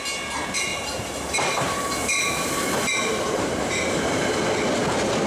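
Metra commuter train of stainless-steel bilevel cars rolling into a station platform and passing close by, its rumble growing louder about a second in. High metallic wheel squeals come and go over the rumble as the train slows.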